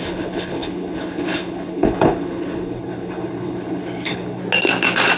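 A metal wire whisk clinks once against a stainless steel pot about two seconds in, then there is a quick run of light clinks and rattles near the end, over a faint steady hum.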